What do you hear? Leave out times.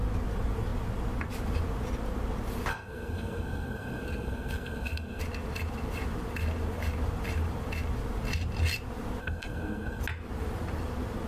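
Small brass and steel parts of a model walking-beam steam engine clicking and tapping against each other and hand tools as it is taken apart by hand, with a few sharp clicks standing out, over a steady low hum.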